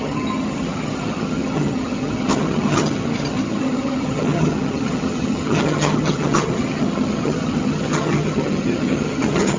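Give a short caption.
Tracked excavator's diesel engine running steadily under load, with repeated scrapes and knocks as its steel bucket digs into soil and stones.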